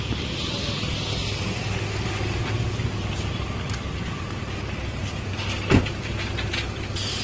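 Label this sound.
spray paint can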